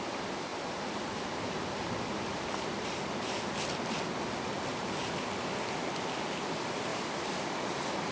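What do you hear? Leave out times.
A small stream running over rocks.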